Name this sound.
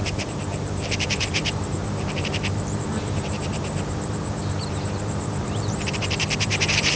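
animal calls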